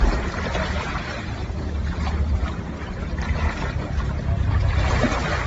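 Small sea waves lapping and washing against shoreline rocks, a soft, steady wash.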